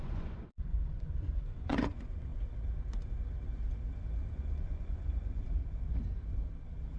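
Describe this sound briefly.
Piaggio Porter minivan's engine running steadily, a low rumble heard from inside the cab.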